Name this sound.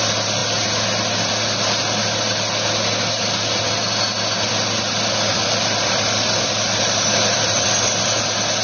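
turboprop engine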